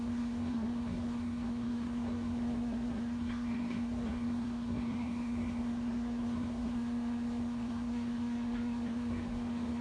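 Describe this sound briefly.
Barge's machinery running with a steady, unchanging hum over a low rumble, with two short knocks late on.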